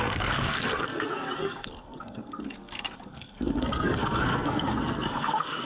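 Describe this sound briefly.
Scuba diver breathing through a regulator underwater.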